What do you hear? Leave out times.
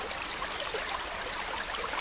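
Steady trickling, lapping water with many small drips and splashes.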